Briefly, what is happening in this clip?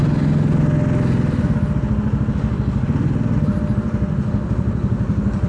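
Motorcycle engine running as the bike pulls away and rides slowly.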